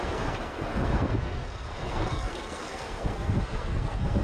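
Gusty sea wind buffeting the microphone, a rough low rumble that swells and eases, with a lull a little before three seconds in.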